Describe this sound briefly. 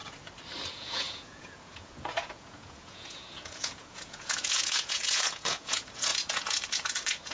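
Foil wrapper of a Japanese Pokémon card booster pack being crinkled and torn open.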